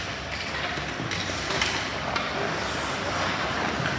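Ice hockey play at a faceoff: a sharp clack of sticks on the puck as the puck is dropped, then skate blades scraping the ice, with a few more stick-on-puck clacks.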